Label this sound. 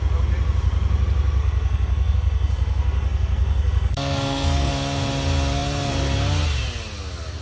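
engine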